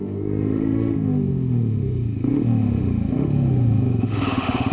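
Yamaha R15's single-cylinder engine through an aftermarket SC Project exhaust with no dB killer, very loud as the motorcycle rides up to and past. The engine note drops about a second in, then wavers up and down, and is loudest about four seconds in as the bike goes by.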